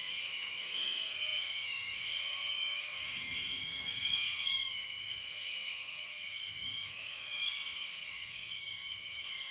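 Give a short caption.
Tiny whoop quadcopter's four small brushless motors and ducted propellers spinning up into a high-pitched whine as it lifts off.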